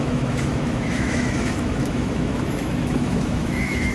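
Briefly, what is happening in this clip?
Street traffic.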